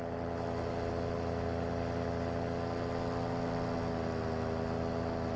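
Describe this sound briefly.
Paramotor engine and propeller running steadily in flight.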